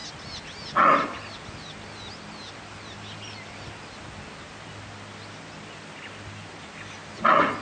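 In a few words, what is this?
kudu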